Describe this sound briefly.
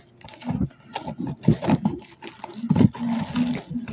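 Clear plastic shrink wrap being picked open, torn and peeled off a cardboard booster bundle box by hand, crinkling and crackling unevenly throughout.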